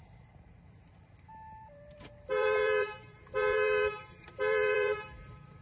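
Dual-tone car horn sounding three short honks about a second apart, each about half a second long. Two short beeps falling in pitch come just before them.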